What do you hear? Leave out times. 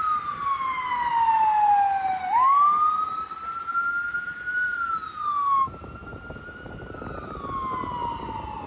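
Emergency vehicle siren wailing.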